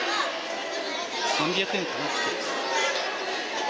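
Many children's voices chattering at once, overlapping and echoing in a large indoor hall.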